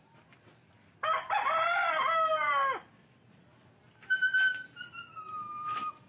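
A rooster crowing once, about a second in, the call lasting nearly two seconds and dropping at its end. A few seconds later comes a thinner, higher call that slowly falls in pitch, with a few sharp clicks around it.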